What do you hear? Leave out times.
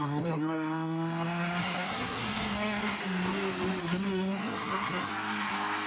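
Rally car engines revving hard through tight bends, the pitch climbing and dropping again and again with gear changes and lifts off the throttle, with tyres squealing at times. More than one car passes in turn, the first a Lada 2107.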